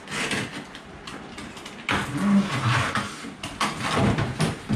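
Cardboard packing box being opened by hand: rustling and scraping of the cardboard flaps, louder from about two seconds in, with a sharp knock about four seconds in.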